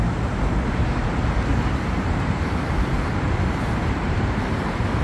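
Steady background rumble of road traffic, with no single vehicle standing out.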